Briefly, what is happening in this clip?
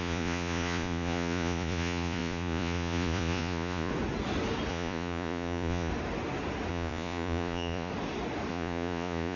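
New York City subway L train running, heard from inside the car.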